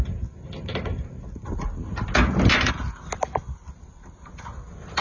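The trunk lid of a 1966 Cadillac Coupe DeVille being handled: a couple of sharp metal clunks about halfway in, then a brief squeak and another knock near the end.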